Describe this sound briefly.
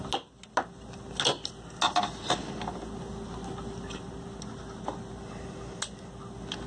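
Automatic wire strippers clicking and snapping as they clamp and strip silicone-insulated wire: irregular sharp clicks, some in quick clusters.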